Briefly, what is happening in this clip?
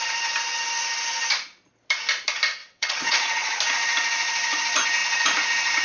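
Electric overhead hoist motor running with a steady whine as it lifts a heavy wheel hub of about 372 pounds.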